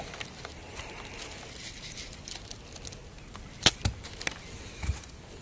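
Close handling noises: scattered light clicks and knocks over a faint rustle, with the sharpest knock about four seconds in and a few more near the end.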